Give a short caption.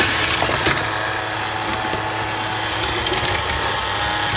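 Battery-powered motor of a Tomica toy highway playset running with a steady whirring hum, while small toy cars click and rattle along its plastic track.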